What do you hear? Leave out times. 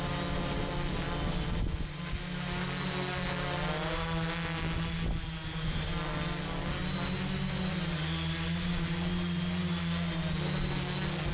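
Multirotor drone's electric motors and propellers whirring up close from the onboard camera, the pitch wavering up and down as the throttle changes in flight.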